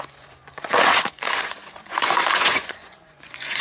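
Fibrous banana-trunk sheaths being torn and peeled apart by hand, a rough ripping and crinkling in bursts, the two longest about a second in and past the middle, a shorter one near the end.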